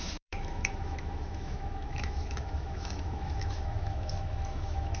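Several cats eating from food bowls: scattered small chewing clicks over a steady faint background hum.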